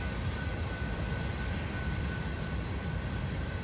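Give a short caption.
Freight train of tank cars rolling past.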